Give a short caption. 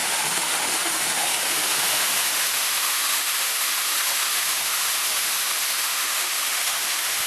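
Water splashing and trickling steadily down a small stacked-flagstone pondless waterfall.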